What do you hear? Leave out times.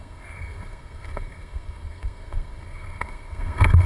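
Wind rumbling on a helmet camera's microphone.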